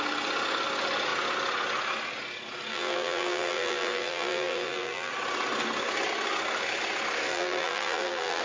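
Pegas 21-inch scroll saw running and cutting 1/4-inch Baltic birch plywood: a steady, loud sawing noise from the reciprocating blade, dipping briefly about one and a half to two and a half seconds in.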